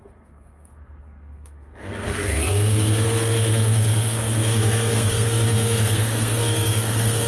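An electric orbital sander starts up about one and a half seconds in with a rising whine, then runs steadily as it sands a wood and epoxy table top.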